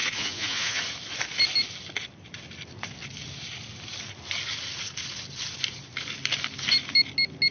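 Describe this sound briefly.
Metal detector beeping in quick trains of short, high tones, signalling a small buried metal target taken for a button. Scraping and crackling of soil being dug and handled comes first.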